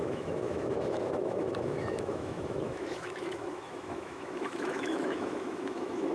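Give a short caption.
Small waves lapping and slapping against a kayak's hull, with a few sharp splashes and clicks.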